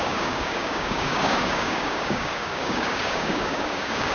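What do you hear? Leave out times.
Wind rushing through woodland trees, swelling and easing in gusts.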